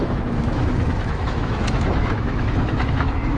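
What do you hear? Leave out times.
Electric mountain bike ridden at speed over rough ground: steady wind rumble on the camera microphone with many short knocks and rattles from the bike.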